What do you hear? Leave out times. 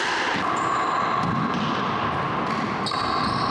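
Racquetball rally: the hollow ball cracks against racquets, walls and the hardwood floor at irregular intervals, many times over, with short high sneaker squeaks on the wooden floor between the hits.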